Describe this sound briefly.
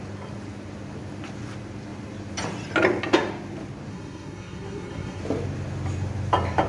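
Metal clanks and knocks from hands working at the base of a vertical electric motor on a stainless-steel mixer housing.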